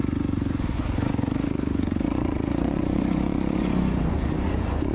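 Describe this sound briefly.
Yamaha YZ250FX's single-cylinder four-stroke engine running as the dirt bike is ridden over a slick trail, the revs rising and falling with the throttle.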